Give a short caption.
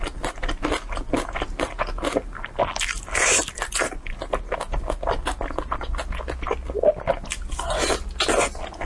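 Close-miked biting and chewing of a chunk of braised fatty pork with its skin on: a steady, irregular run of sharp mouth clicks and smacks.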